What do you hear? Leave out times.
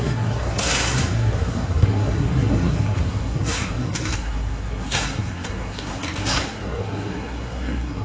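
Clutch pressure plate being handled and fitted against a lathe, giving a few short metallic knocks and scrapes over a steady low machinery hum.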